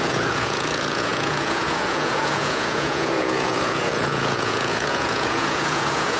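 Car and motorcycle engines running hard as the vehicles lap the vertical wall of a well-of-death stunt drum, the engine note rising and falling.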